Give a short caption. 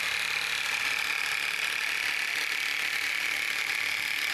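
Electric demolition hammer running a wide scraper blade across a concrete floor: a steady, high-pitched motor and hammering rattle.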